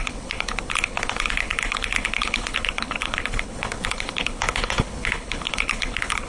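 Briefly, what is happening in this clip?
Continuous typing on a Wonderland Alice-layout mechanical keyboard with lubed Gateron Yellow linear switches and MT3 Serika keycaps: a fast, even stream of key clacks, broken by a few brief pauses.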